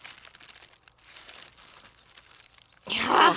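Plastic-covered hand digging in soil and dry pine needles around a dandelion root: soft, irregular crackling and rustling, with a louder burst near the end.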